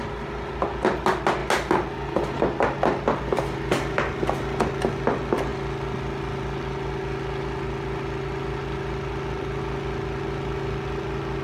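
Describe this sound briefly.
Window air conditioner running with a steady hum.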